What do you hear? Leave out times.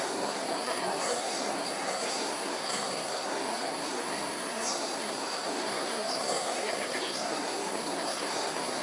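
Outdoor ambience of a steady high insect drone at two pitches, with scattered short high chirps that sweep downward.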